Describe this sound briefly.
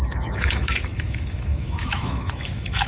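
Baby macaques handling plastic feeding bottles and a plastic toy bulldozer: scattered small clicks and taps.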